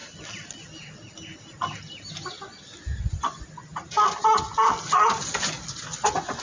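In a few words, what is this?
chicken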